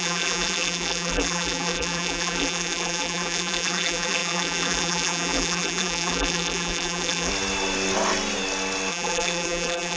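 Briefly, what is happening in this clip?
Electric motor of a model RAF 206 Sea Plane Tender RC boat running at speed and whining steadily, heard on board, with wind buffeting the microphone.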